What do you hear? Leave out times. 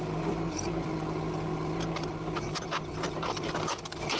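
NT18K mini excavator's engine running steadily under work, with repeated clanks, bangs and rattles as the bucket tears at a shed of wood and corrugated sheet metal.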